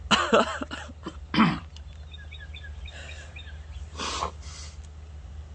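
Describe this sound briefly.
A man coughing and clearing his throat in a few short bursts.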